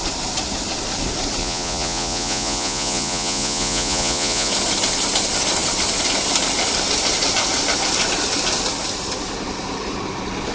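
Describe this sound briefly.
Bizon Z056 combine harvester's diesel engine running steadily while its unloading auger pours grain into a trailer with a loud, steady hiss.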